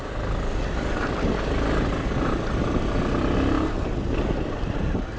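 Motorcycle engine running at low speed on a rough dirt road, with a steady low rumble.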